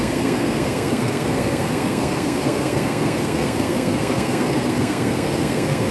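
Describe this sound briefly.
River rapids rushing over rocks just below an irrigation weir: a steady, unbroken sound of white water.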